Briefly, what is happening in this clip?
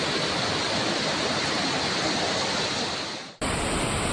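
Floodwater of a swollen, muddy mountain river rushing in a steady, dense torrent.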